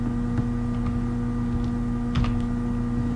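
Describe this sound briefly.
Computer keyboard being typed on in scattered, irregular key clicks, over a steady electrical hum.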